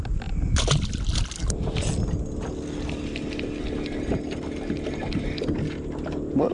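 A boat's motor humming steadily at a few fixed pitches, starting about one and a half seconds in, over a low rumble of water and wind. Brief clattering knocks about half a second in.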